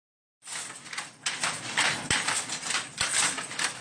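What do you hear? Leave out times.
Handloom being worked by hand.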